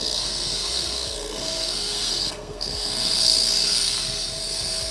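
A bench-mounted abrasive wheel running steadily, with the hiss of a motorcycle shift lever pressed against it as scrapes are ground out. The hiss breaks off briefly about two and a half seconds in, when the part comes off the wheel, then resumes.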